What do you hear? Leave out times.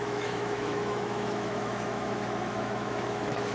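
Steady machine hum with a constant tone, and a few light clicks as dry rotini pasta is handled into a bowl.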